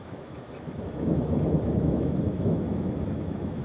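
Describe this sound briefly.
Thunder rolling over steady rain.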